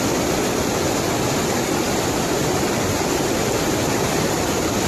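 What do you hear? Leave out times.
Rocky river rapids rushing steadily as white water pours between boulders.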